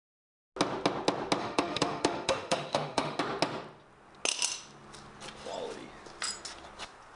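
Hammer blows, about a dozen quick strikes at roughly four a second, then after a short pause one more single knock.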